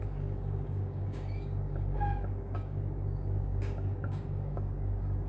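A steady low hum, with a few faint clicks and scrapes as a wooden spatula scrapes honey syrup out of a small pot into a pan.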